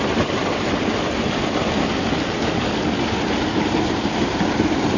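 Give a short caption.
Creek in spate after rain, its muddy runoff rushing and splashing over rocks close by in a steady, loud rush of water.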